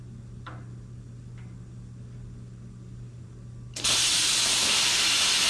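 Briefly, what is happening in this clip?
Hypertherm Powermax 1000 plasma cutter with a Duramax torch: a low machine hum.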